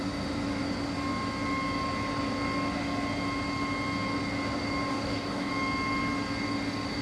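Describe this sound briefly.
Röders RXU1000 high-speed milling spindle at 16,000 rpm, finish-milling hardened 1.2311 tool steel with a 3 mm carbide barrel cutter. It gives a steady whine of several held tones over an even hiss.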